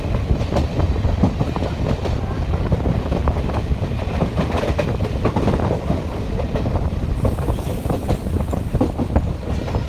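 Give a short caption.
Passenger train running, heard from an open coach window: wheels clattering on the rails over a steady rumble.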